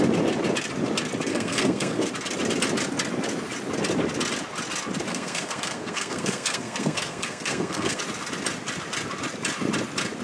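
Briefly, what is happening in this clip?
Wind buffeting the microphone while riding a bicycle along a road, a rough, fluctuating rumble.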